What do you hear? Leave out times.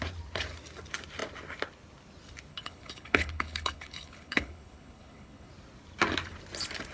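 Potting mix being scooped out of a black plastic pot and tipped into a plastic flowerpot.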